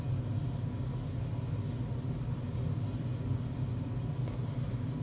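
Steady low hum of room background noise, with no distinct events.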